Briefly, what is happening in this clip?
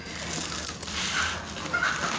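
Bubble wrap crinkling and rustling faintly under hands as a bubble-wrapped package is handled and its edge picked at, with scattered small crackles.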